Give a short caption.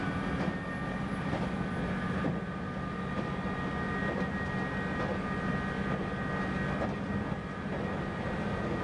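Cabin running noise of a JR Shikoku N2000 series diesel express railcar at speed: a steady drone of the engines and wheels on the rails, with a low hum underneath.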